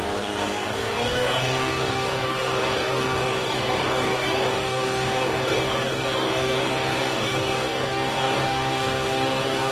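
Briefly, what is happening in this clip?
Engine-driven leaf blower running, held against the intake of a homemade gas turbine to spin it up for starting.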